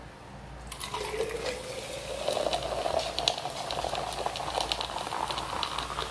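Liquid poured into a large glass jar, starting about half a second in. The splashing tone rises steadily in pitch as the jar fills.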